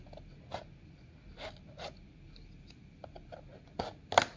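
Folding knife cutting along the side of a small cardboard box: a few short, faint scrapes spaced unevenly, the loudest a quick pair near the end.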